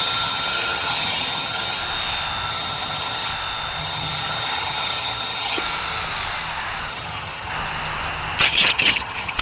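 Blade mCP X micro RC helicopter's rotor and motor running with a steady high whine, fading away after it settles on the landing mat and spools down. Near the end, a quick run of loud knocks and handling noise.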